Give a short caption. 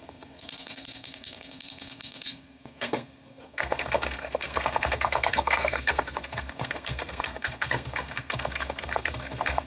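Computer keyboard being typed on: a few single key clicks, a fast run of taps.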